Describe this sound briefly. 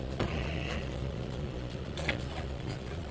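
Plastic-wrapped UPVC window frames being lifted and set onto steel flatbed carts.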